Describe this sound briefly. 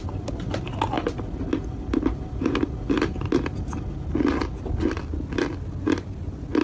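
A person chewing wet chalk paste.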